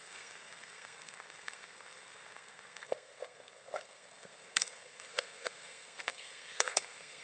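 Egg sizzling faintly under an aluminium mess tin on a charcoal grill, a soft even hiss. From about two and a half seconds in come sharp metallic clicks and taps as the hot tin is gripped with a tool and lifted off the grill, the loudest about four and a half and six and a half seconds in.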